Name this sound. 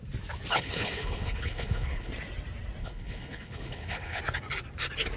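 fox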